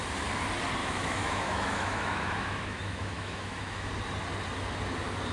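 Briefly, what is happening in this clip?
Road traffic.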